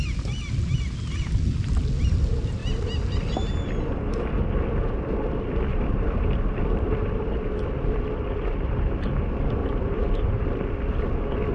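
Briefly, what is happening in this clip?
Strong wind buffeting the microphone in a steady low rumble.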